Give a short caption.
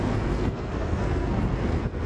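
Wind buffeting the microphone over the steady low drone of a tour boat's engine under way on the water.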